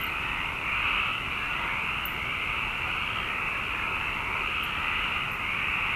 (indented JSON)
{
  "title": "Lingueglietta Imperia, Italien - Nightfrogs",
  "date": "2013-06-03 23:23:00",
  "description": "At night in the small village Lingueglietta. You hear lots of frogs and no cars",
  "latitude": "43.87",
  "longitude": "7.93",
  "altitude": "308",
  "timezone": "Europe/Rome"
}